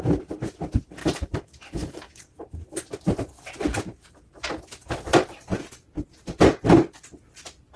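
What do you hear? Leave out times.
Microwave being lifted and fitted by hand onto a wall mounting plate: irregular knocks, bumps and scrapes of its metal case against the plate and wall, with grunts and heavy breathing from the effort of lifting it alone.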